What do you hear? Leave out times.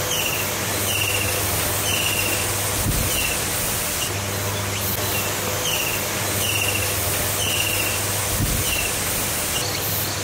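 Outdoor chorus of insects buzzing steadily, with short high chirps repeating in pairs and small groups, and a few soft low thumps.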